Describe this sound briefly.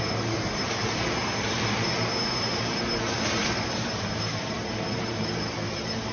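Bagless upright vacuum cleaner running steadily with a thin high whine.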